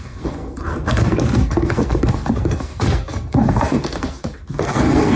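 Hands working a cardboard shipping box: scattered taps, scrapes and rustles on the cardboard and packing tape, with a louder rasping scrape near the end as a blade is drawn along the tape.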